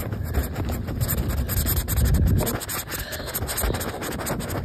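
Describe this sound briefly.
Pink coloured pencil scribbling quickly back and forth on paper to colour in a drawn mouth.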